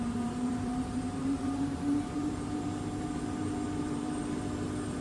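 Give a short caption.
CNC router spindle spinning up, a rising whine that settles into a steady high hum.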